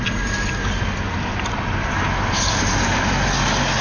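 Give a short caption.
A motor vehicle passing on the road.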